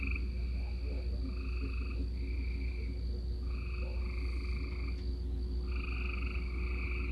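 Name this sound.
frog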